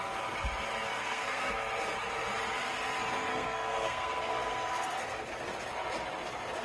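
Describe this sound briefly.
iRobot Roomba j7+ robot vacuum running, a steady whir with a faint whine.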